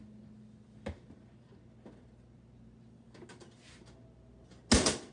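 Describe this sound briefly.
Irregular knocks, clicks and light clatter of small plant pots being set down and the hinged roof panel of a small metal-framed tabletop greenhouse being opened and handled.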